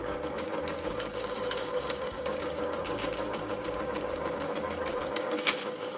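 Robot Coupe CL 50 Gourmet vegetable preparation machine running with a steady motor hum while celeriac is pressed down its hopper with the pusher and diced. Scattered clicks run through it, with a couple of sharper knocks near the end.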